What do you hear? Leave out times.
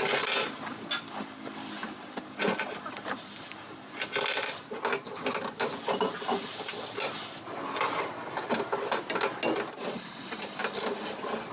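Irregular metal clinks and rattles from hand work inside the open tandem drive housing of a Komatsu GD511A motor grader while its drive chain is being installed.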